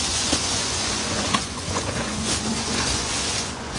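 Rustling and crinkling of plastic trash bags and handling noise as toys are gathered up, with a few light clicks.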